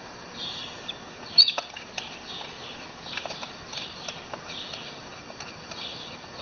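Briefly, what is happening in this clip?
Small metal clicks and taps as a lawn mower carburetor is worked apart by hand over a steel pan, with a few sharper clinks of parts.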